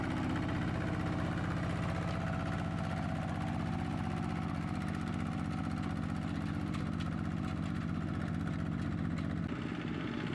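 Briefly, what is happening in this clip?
Two-wheel walking tractor's single-cylinder diesel engine running steadily, pulling a trailer loaded with rice sacks through deep mud.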